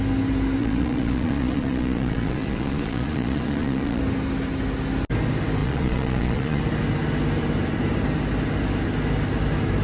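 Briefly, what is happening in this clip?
Fishing trawler's engine running with a steady, even drone.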